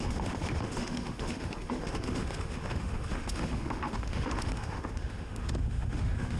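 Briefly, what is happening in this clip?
Mountain bike descending a rough, rocky trail at speed: a steady low rumble of wind on the microphone and tyres on the ground, with frequent knocks and rattles as the bike hits rocks.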